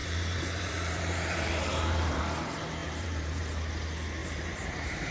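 Motor vehicle passing close by: a steady low engine hum with road noise that swells about two seconds in and rises again near the end.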